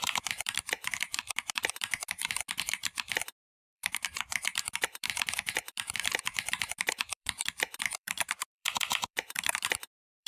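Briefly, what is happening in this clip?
Fast typing on a computer keyboard.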